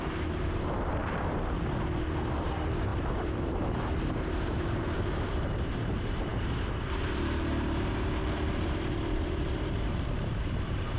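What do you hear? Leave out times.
Honda Super Cub C125's air-cooled single-cylinder engine and exhaust heard on the move, its note rising and falling with the throttle and gear changes, over steady wind and road noise.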